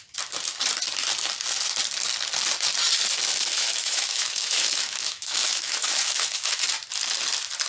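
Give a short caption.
Plastic packaging crinkling steadily as it is handled, broken by a few brief pauses. These are the plastic bags and wrapping of a diamond-painting kit.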